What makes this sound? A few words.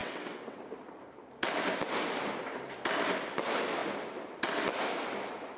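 fireworks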